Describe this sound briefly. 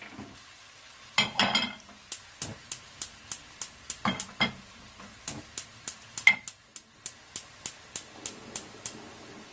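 Dried fish pieces, onion and green chillies frying in hot oil in a pot, sizzling steadily while a wooden spatula stirs them.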